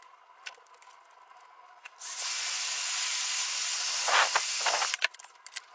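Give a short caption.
Heat gun blowing hot air onto heat-shrink tubing, a steady rush of air with a thin high whine.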